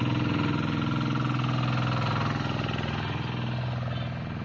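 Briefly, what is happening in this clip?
Single-cylinder diesel engine of a two-wheel hand tractor pulling a trailer, running steadily.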